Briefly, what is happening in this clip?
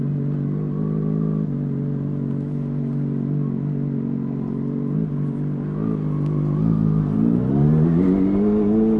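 Yamaha FZ6 Fazer's inline-four engine breathing through a Two Brothers aftermarket exhaust, running at a steady low speed.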